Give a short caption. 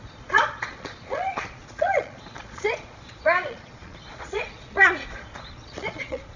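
A woman's voice calling the puppy to her in about a dozen short, high-pitched syllables, coaxing rather than spoken sentences.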